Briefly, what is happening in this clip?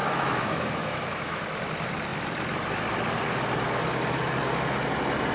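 Off-road 4x4 engines revving hard under load as vehicles crawl up a steep dirt trench, the pitch rising and falling again and again.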